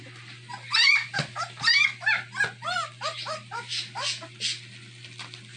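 A litter of German Shepherd puppies whining and squealing, many short high-pitched cries overlapping as they scramble against their mother to nurse, hungry. The cries are thickest in the first half and thin out near the end, over a steady low hum.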